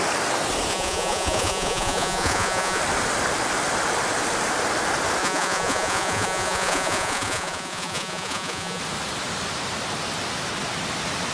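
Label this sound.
creek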